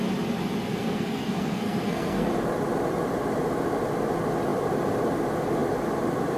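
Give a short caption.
Stock chassis fans of a rack-mounted storage server running at full speed.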